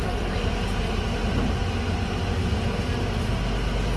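City bus under way: a steady low rumble of engine and road noise.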